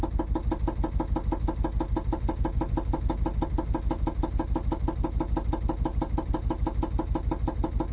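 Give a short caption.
Volvo Penta MD1B crank-start single-cylinder marine diesel running, with a steady, distinct beat of firing strokes.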